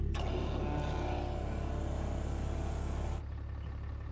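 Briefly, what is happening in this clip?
Steady low mechanical hum of a motor running.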